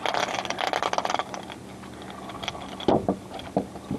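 A small speckled trout just lifted out of the water, flapping on the line: a quick rattling flurry of clicks for about a second. A few separate knocks follow, the loudest about three seconds in.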